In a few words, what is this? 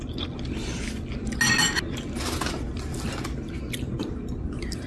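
cutlery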